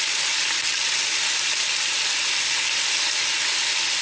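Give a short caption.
Steak fajita strips with peppers and onions sizzling steadily in a hot cast-iron skillet, with a few light clicks as metal tongs turn the meat.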